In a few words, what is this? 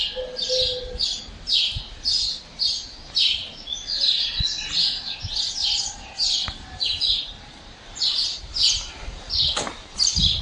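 bird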